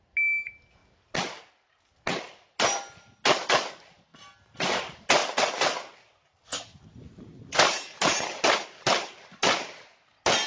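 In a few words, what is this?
pistol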